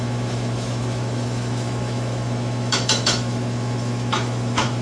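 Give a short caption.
Wooden spatula stirring and knocking against a nonstick skillet.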